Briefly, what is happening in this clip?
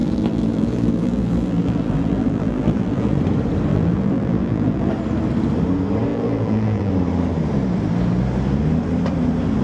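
Rally car engines revving and accelerating past one after another, pitch climbing and falling with the revs and gear changes.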